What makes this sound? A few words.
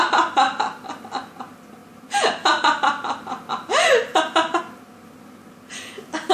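laughter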